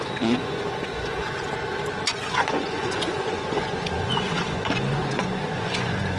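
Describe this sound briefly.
A long metal ladle stirs through a large pot of chicken korma cooking in its own juices, making wet sloshing and scraping sounds. There are a few sharp knocks of the ladle against the pot.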